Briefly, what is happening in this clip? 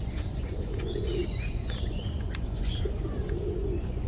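Birds chirping with repeated soft cooing in the background, and a few light clicks and taps from handling the plastic toy train and its screws.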